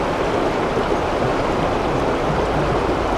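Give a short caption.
Mountain stream rushing over rocks, a steady, even wash of water.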